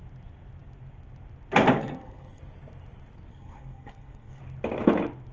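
Two short clunks with rustle, about three seconds apart, from a crimping tool and hands working at the kill-switch wiring on a mower handle, over a low steady hum.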